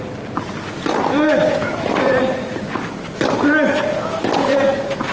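Tennis rally: five racket strikes on the ball about a second apart, alternating between the two players, each strike with a short grunt from the player hitting.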